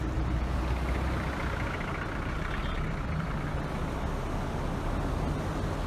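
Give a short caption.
Fast-flowing floodwater rushing, a steady noise with no breaks.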